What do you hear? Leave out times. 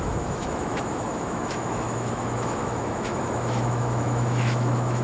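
Night ambience: a steady high-pitched insect trill over hiss.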